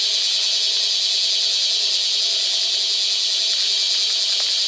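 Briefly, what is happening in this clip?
Cicadas singing in a loud, steady, unbroken chorus.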